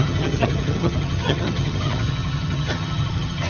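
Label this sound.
motorcycle engine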